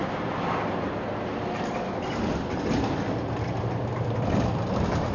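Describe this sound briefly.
Mercedes-Benz Citaro C2 city bus running, a steady low engine hum.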